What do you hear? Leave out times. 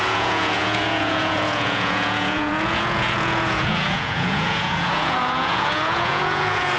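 Several drift cars sliding in close tandem, their engines revving hard and wavering up and down in pitch over the continuous screech of spinning tyres. The mix changes abruptly a few times.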